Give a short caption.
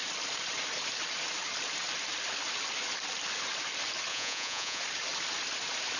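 Waterfall and mountain stream, water rushing steadily over rocks in an even hiss.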